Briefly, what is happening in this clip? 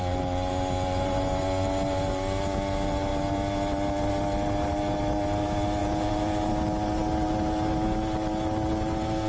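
Brushcutter engine driving a bicycle's rear tyre by friction, held at full throttle.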